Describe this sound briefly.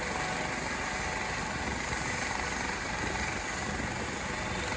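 Air ambulance helicopter running steadily on the ground, its engines and rotor producing a continuous noise with a steady whine, as it waits to lift off.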